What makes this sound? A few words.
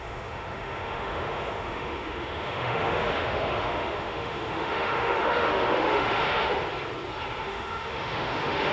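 airplane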